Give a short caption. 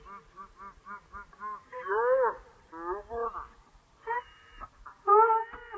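A dog yipping and whining excitedly in quick, high-pitched calls, with runs of rapid small yips between louder bursts of barking.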